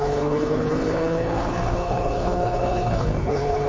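Lancia Stratos HF's Ferrari Dino V6 engine pulling hard under acceleration, heard from inside the cockpit, its pitch climbing steadily. About three seconds in it breaks and drops for an upshift, then climbs again in the next gear.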